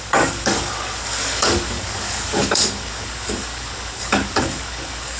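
Caulking gun being squeezed, giving about four sharp clicks a second or so apart as its trigger and plunger rod advance to push out caulk.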